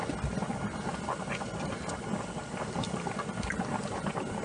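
Boiled corn cobs being lifted out of a pot of cooking water: water dripping and splashing back into the pot, with small clicks of the cobs being handled.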